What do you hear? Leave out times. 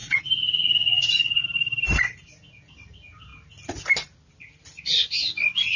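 Sooty-headed bulbul (trucukan) calling: a string of short whistled phrases, several held notes sliding gently downward, with sharp clicks between them.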